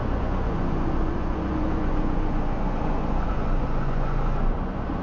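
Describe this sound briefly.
Backhoe's diesel engine running steadily while its hydraulics move the boom and bucket.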